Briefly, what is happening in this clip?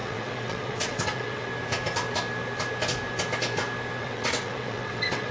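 Orville Redenbacher microwave popcorn popping in its bag inside a running microwave oven.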